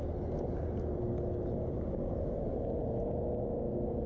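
Wind buffeting the camera microphone on an open kayak: a steady low rumble, with a faint steady hum underneath.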